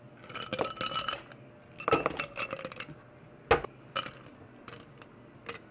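Ice cubes tipped from a metal scoop into two tall drinking glasses, clattering against the glass in several quick bursts, then a few single clinks near the end.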